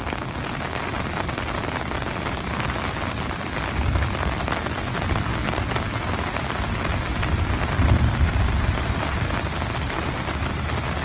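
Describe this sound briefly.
Steady rain and floodwater rushing down a drainage channel, churning over stepped concrete drop structures, as an even, continuous wash of noise.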